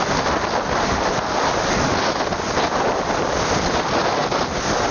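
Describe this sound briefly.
Stormy sea surf breaking and surging against a stone sea wall, with strong wind buffeting the microphone in a steady, loud rush.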